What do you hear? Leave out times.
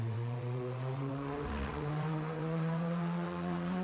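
Mazda RX-7 FD's turbocharged twin-rotor rotary engine under load on a chassis dyno. Its revs fall away.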